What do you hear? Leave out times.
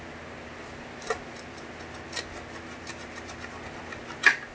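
Wiping and rubbing on the clear plastic part in the base of an upright Hoover vacuum, as it is cleaned of dirt. Light ticks early on.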